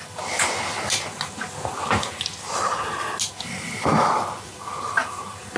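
Scattered sharp clicks and short rustles of hand work on ignition wiring: a flat spade connector being fitted and crimped onto a stripped wire.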